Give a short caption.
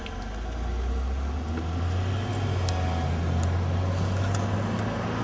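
Car engine running low and steady at a standstill.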